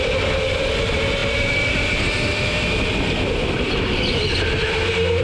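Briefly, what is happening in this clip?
Electric go-kart driving at speed, its motor whine drifting slightly in pitch as it slows and speeds up, over steady rumble from the kart and track.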